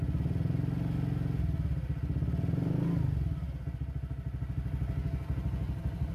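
Honda Vario 125 scooter's single-cylinder engine idling through an aftermarket MDM slip-on exhaust, very noisy, with a short blip of the throttle about two and a half seconds in before it settles back to idle. It is running just after an oil change so the fresh oil circulates.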